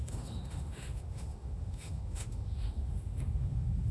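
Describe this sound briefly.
Low wind rumble on the microphone, with small birds chirping a few times and light clicks and taps of small objects being handled.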